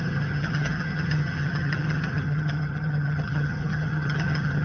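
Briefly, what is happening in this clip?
Yamaha TDM 850 parallel-twin engine running loud and unmuffled through a short straight-through exhaust tip with no muffler or resonator, under way. Its pitch rises and falls with the throttle, with a few brief drops when the throttle is closed.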